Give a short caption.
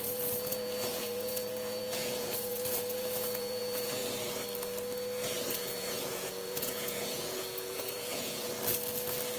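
Vacuum cleaner running steadily with a crevice tool on carpet, sucking up scattered sequins and glitter. The debris rattles up the tool as many short clicks and crunches over the motor's steady whine.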